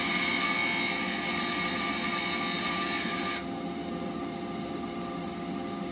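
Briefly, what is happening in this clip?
Bench grinder running steadily while a steel turning-tool blade is ground against its wheel.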